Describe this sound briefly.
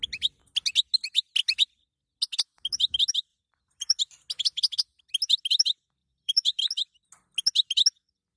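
European goldfinch twittering.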